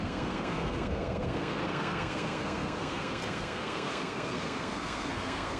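Twin-engine jet airliner's engines heard from a distance as it rolls down a wet runway, a steady rushing roar.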